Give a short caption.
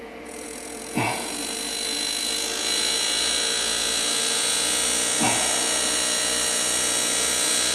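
Power engraving graver buzzing steadily as it cuts a design into a pewter chalice.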